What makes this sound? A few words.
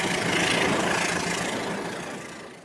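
toy train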